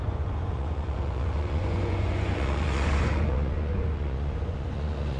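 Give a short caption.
Tractor diesel engines running as a procession of tractors drives past one by one. Five pass close, each growing loud and falling away, with a steady low engine hum from the queue between them.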